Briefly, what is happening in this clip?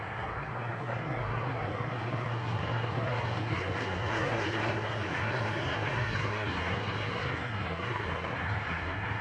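FrontRunner diesel push-pull commuter train running past on the near track: a steady low engine drone over the rumble of the train.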